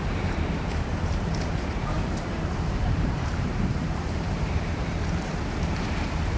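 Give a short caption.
Wind buffeting the camera microphone: a steady low rumble with a hiss over it.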